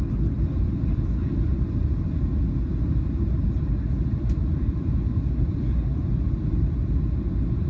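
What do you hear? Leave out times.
Steady low rumble inside a Boeing 737-800 cabin on descent: the CFM56-7B engines and the airflow over the fuselage, heard from a window seat.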